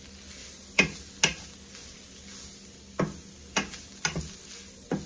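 Wooden spatula tapping and scraping against a frying pan as shredded saltfish is stirred and spread out, about eight sharp taps at an uneven pace.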